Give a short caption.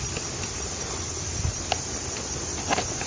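Woodland ambience: a steady high-pitched insect buzz.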